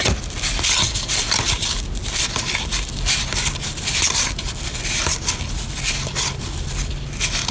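Cardboard baseball cards (1983 Donruss) being flipped through by hand, each card slid off the stack with a faint papery swish, about one a second.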